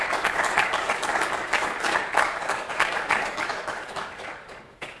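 Audience applauding: dense clapping that thins out and stops near the end.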